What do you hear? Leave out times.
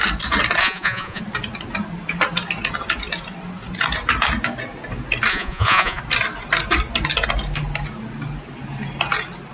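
Computer keyboard typing in short bursts of keystrokes, with brief pauses between the bursts.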